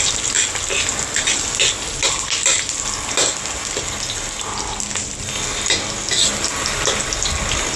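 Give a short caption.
Sliced garlic and ginger sizzling in hot oil in a metal wok, being fried until golden brown.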